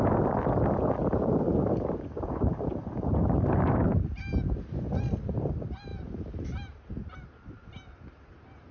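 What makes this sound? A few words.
goose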